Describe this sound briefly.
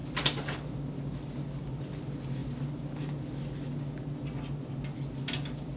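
Rustling and crinkling of a sterile kit's packaging being opened and its blue wrap unfolded.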